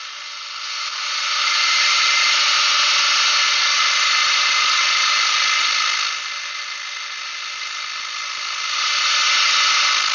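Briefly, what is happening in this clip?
Deckel FP1 milling machine running.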